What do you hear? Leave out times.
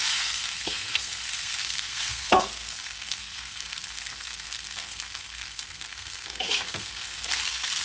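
Fried rice sizzling in a wok while a metal spatula stirs and tosses it, with frequent sharp clinks and scrapes of the spatula against the wok.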